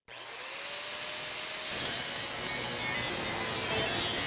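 Angle grinder with a cut-off wheel starting up, its whine rising in pitch, then cutting through a thin steel bracket with a steady grinding hiss.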